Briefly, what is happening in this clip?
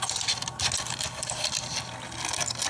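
Micro Machines toy cars and the plastic playset clicking and rattling as the small cars are handled and pushed along its ramps and roads, in scattered irregular clicks.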